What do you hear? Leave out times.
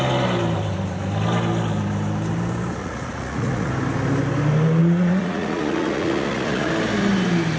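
Novitec N-Largo (Ferrari F12berlinetta) 6.3-litre V12 revved hard in short blips, settling to a steady idle. It is blipped again later.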